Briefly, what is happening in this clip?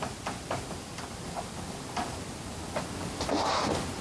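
Dry-erase marker writing on a whiteboard.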